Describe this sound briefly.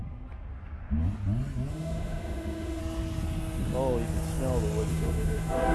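A passing train's horn sounds in blasts.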